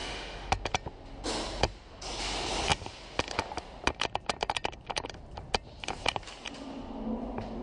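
Airsoft gunfire: irregular sharp cracks of shots and BB hits, many in quick runs, over a rushing noise of the player on the move.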